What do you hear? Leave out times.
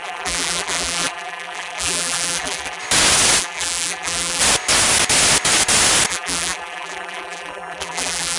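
Airbrush hissing in short, irregular bursts as the trigger is pressed and released, over a faint steady hum.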